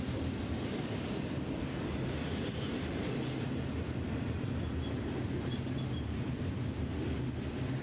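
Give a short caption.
Intermodal freight train's container cars rolling past at close range: a steady rumble of steel wheels on rail, with clacks over the rail joints and a few brief wheel squeals.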